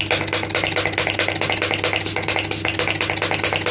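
Makeup fixing spray (Revolution Strawberries and Cream) being misted onto the face in a long run of quick, repeated spray bursts.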